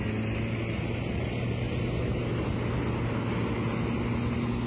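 Heavy surf breaking and rushing up the beach, with wind buffeting the microphone and a faint steady low hum underneath.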